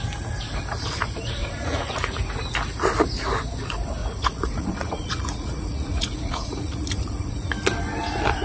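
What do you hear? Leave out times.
Close-up eating sounds: wet chewing and lip smacking on rice noodles and pig ear, with irregular small clicks of a spoon and fork in the food.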